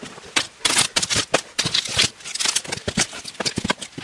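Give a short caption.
Hatchet blows chopping and splitting long wooden slabs.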